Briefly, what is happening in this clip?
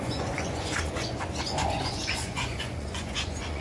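Shiba Inu puppy mouthing and nibbling a person's fingers, with quiet panting and many small sharp clicks.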